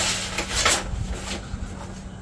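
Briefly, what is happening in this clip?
Peel-and-stick vinyl wallpaper being handled on a table top: rustling of the vinyl sheet and its paper backing as they are lifted and peeled, and hands rubbing the vinyl flat, with a few sharp crackles.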